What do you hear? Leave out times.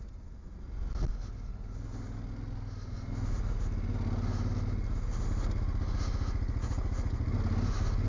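Motorcycle engine running as the bike is ridden over a rough dirt and sand track, its note rising and falling with the throttle, with many short knocks from the bumpy ground.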